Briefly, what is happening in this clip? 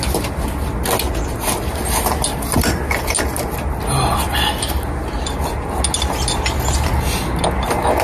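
Metal clicks and clanks of a propane fill hose fitting being handled and connected to a van's underbody propane tank.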